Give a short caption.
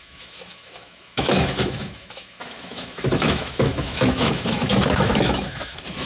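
Hand work refitting the Gen 3 Prius's high-voltage battery cooling blower and its plastic housing.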